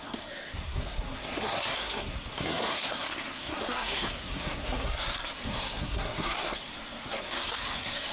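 Bare legs wading through a fairly deep creek, the water sloshing and splashing in bursts about once a second as the walker strides, over the steady rush of the stream.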